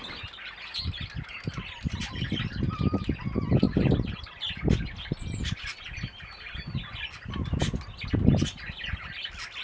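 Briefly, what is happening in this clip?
European goldfinches calling in a run of short, high chirps and twitters.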